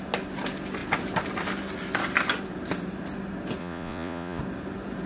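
Paper being handled, likely the operating-instruction sheet being folded and set down: a run of short crisp rustles and light clicks, loudest a little after two seconds in, dying away after about four seconds.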